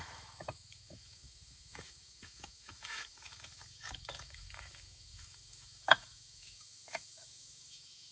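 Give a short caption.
Sharp knocks at irregular intervals.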